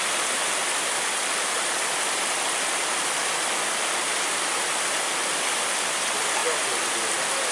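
Steady rush of flowing river water, an even unbroken noise.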